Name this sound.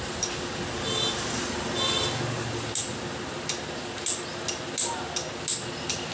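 metal clinks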